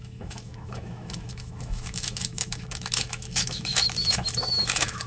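Foil trading-card pack crinkling and crackling as it is torn open and the cards are slid out, busiest in the middle.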